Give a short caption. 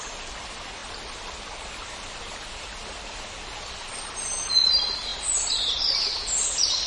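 Birds chirping in scattered clusters of short high calls over a steady background hiss.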